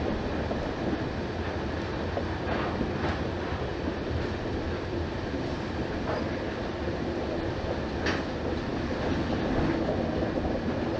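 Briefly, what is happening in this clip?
Loaded open hopper wagons of a freight train rolling past close by: a steady rumble of steel wheels on the rails, with a few sharp clicks from the running gear.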